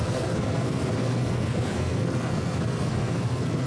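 Boat engine running with a steady low drone under the rush of water along the hull, with wind buffeting the microphone.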